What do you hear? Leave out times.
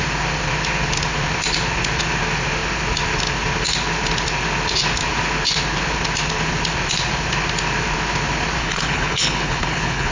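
Torque wrench ratcheting and clicking in scattered sharp ticks as the main bearing cap bolts of a Suzuki K6A block are tightened to 45 lb-ft.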